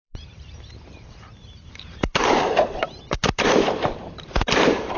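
Shotgun blasts at ducks flying overhead, about five shots: a single shot about two seconds in, then two quick pairs from two guns firing almost together, each shot followed by a short echo.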